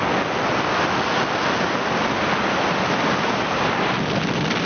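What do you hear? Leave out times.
Wind rush and motor noise picked up by the onboard camera of an FPV model aircraft in flight: a loud, steady rushing noise with a thin, high whine held over it.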